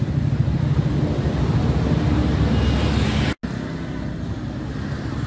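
Street traffic noise with wind buffeting the microphone as a steady low rumble. The sound cuts out for an instant about two-thirds of the way through, then goes on quieter.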